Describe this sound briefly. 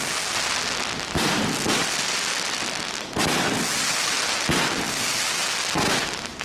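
Stepcake Tropic firework cake firing.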